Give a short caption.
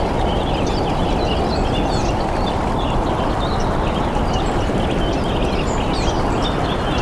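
Steady rush of road and wind noise from travelling along the road, swelling and easing slowly, with many short high bird chirps over it.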